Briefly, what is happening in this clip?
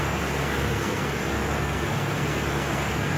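Steady running noise of a cruise boat under way.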